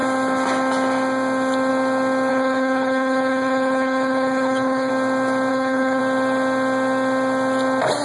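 Two stepper motors driven by stepper drives, turning steadily under CNC control software and giving off a steady pitched hum. Near the end the tone breaks and briefly jumps in pitch as the commanded motion changes.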